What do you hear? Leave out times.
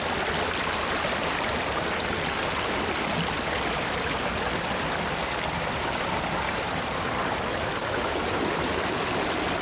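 Water of a small rocky stream running steadily and spilling over rocks.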